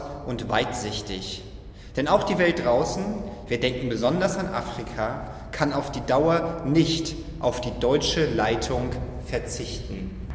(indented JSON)
{
  "title": "Echos unter der Weltkuppel 05 Vestibül Südfront",
  "date": "2009-11-01 14:16:00",
  "latitude": "53.56",
  "longitude": "9.99",
  "altitude": "15",
  "timezone": "Europe/Berlin"
}